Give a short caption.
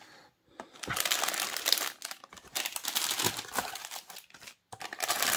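Clear plastic bags of model parts crinkling and crackling as they are handled and pulled out of the packaging insert.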